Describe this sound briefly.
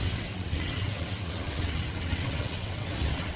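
Freight train wagons rolling over a level crossing: a steady low rumble with a repeated clatter of wheels.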